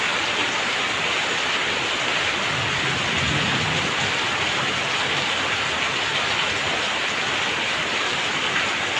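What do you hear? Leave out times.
Heavy rain pouring steadily, with water streaming off the roof eaves and splashing onto wet ground.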